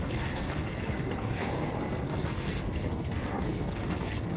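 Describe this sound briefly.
Wind rushing over a helmet-camera microphone as a hardtail mountain bike descends a dirt trail at speed, with tyres rolling on the dirt and the bike rattling over bumps in many short clicks.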